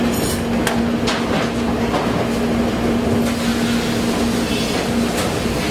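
Restaurant kitchen background noise: a steady machine hum from kitchen equipment, with a few short clicks and clatters about half a second in.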